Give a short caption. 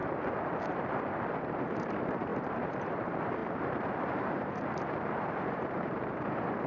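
Wind buffeting a helmet-mounted camera's microphone as a downhill mountain bike rolls fast over loose gravel, a steady rushing roar with tyre crunch and occasional small clicks from stones and the bike.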